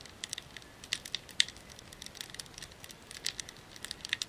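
Campfire of split wood crackling, with irregular sharp pops and snaps.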